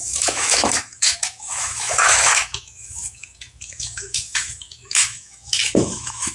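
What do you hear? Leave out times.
Long hair being combed and handled close to the microphone: irregular, short, scratchy swishes of the comb and hands through the hair.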